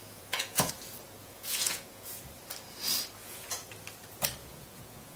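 Cake turntable being turned by hand under a painted canvas: a few scattered light clicks and knocks, the sharpest about half a second in, with a short soft hiss a little after the middle, over a faint steady hum.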